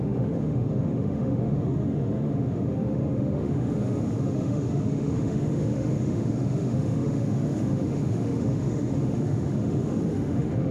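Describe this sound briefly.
Steady engine and rushing-air noise inside the passenger cabin of a jet airliner climbing after takeoff, deep and even throughout.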